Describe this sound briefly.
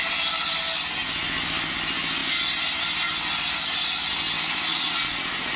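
Stationary single-cylinder diesel engine running steadily, driving a table circular saw that rips a waru-wood plank.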